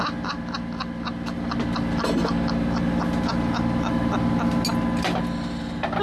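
Rapid, even clicking, about four clicks a second, over a steady low engine hum inside a yacht's cabin. The clicking stops about five seconds in, and a short pitched squeak follows near the end.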